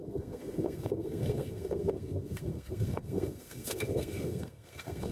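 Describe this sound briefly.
Wind buffeting the microphone: a steady, gusting low rumble.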